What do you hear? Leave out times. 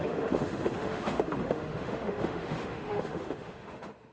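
A train rolling past, its wheels clacking over the rail joints.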